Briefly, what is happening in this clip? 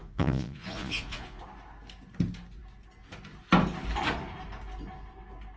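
Metal clanks and knocks from hand work on a water heater's top pipe fittings, a scattered string of sharp knocks.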